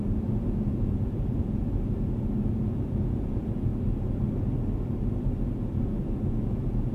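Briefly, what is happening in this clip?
Car cruising at highway speed, heard from inside the cabin: a steady low rumble of tyre, road and engine noise with a faint steady hum.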